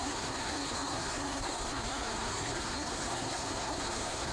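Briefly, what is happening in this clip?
Bathroom sink tap running.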